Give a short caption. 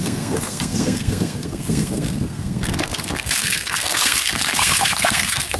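Wind buffeting the microphone and water lapping against a kayak.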